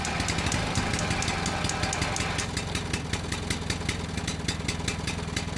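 An engine idling: a low steady rumble with a rapid, even ticking of about seven beats a second.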